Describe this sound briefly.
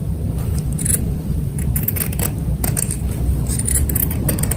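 Scissors snipping through layered fabric just outside a sewn seam, a long run of quiet, irregular cuts.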